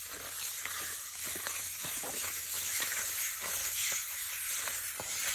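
Raw dung beetles being mixed by hand with chili and herbs in a clay mortar: soft, irregular wet crackles and clicks. A steady high hiss runs underneath.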